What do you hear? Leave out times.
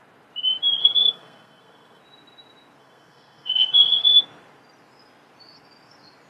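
Male large niltava (Niltava grandis) singing.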